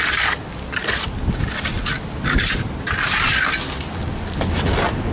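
Steel trowel scooping wet stucco and spreading it onto a cinder block wall, in several short gritty scraping strokes with brief pauses between them.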